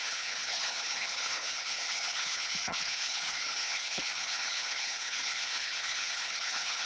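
Steady hiss in a quiet room, with two faint short knocks about three and four seconds in.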